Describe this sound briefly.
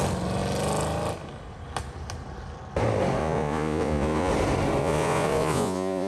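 Cars accelerating hard along the road, one after another, their engines revving up with rising pitch.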